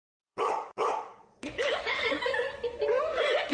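Two short, sharp barks about half a second apart, each trailing off briefly, after a brief dead silence; voices follow.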